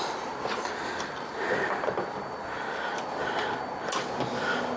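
Scattered light clicks and knocks of hands handling a portable air compressor and its metal mounting bracket.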